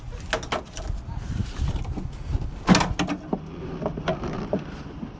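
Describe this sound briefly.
Hands pulling and shifting the plastic cooling-fan shroud and hoses in a van's engine bay: irregular clicks, knocks and creaking scrapes of hard plastic parts.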